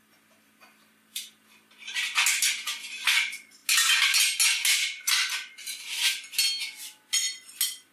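Steel plates being handled and scraped against a slotted steel bench: a run of metal-on-metal scraping and clinking, followed by a few sharp clinks near the end.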